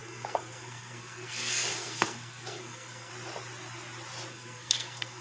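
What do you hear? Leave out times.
A kitchen knife and vegetables are handled on a plastic cutting board.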